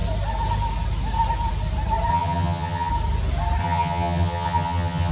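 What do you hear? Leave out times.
A bird calling in the background.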